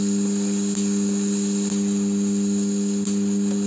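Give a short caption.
Microwave-oven-transformer spot welder humming steadily while energised.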